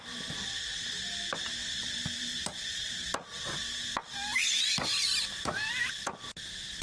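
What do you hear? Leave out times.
Steady high drone of an insect chorus with scattered sharp knocks.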